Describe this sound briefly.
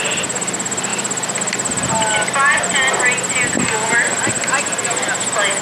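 Horse's hoofbeats on a sand dressage arena as it works through its test, with a few sharper knocks, under a steady high whine.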